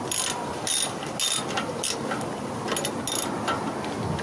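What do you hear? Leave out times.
Hand ratchet wrench clicking in irregular runs as the screw that holds a new front brake rotor to the hub is driven in, with a few dull knocks against the rotor.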